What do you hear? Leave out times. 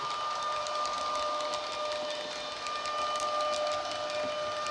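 Sound-decoder playback of an ÖBB Taurus-hauled Railjet under way, heard through the model's own speaker: a steady high electric whine, with light clicks of the model's wheels running over the track.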